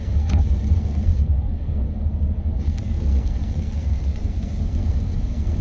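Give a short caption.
Steady low rumble of a car driving on an expressway in the rain, engine and tyres on the wet road.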